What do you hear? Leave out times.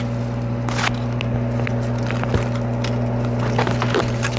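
Steady humming of a circulation fan in a grow tent.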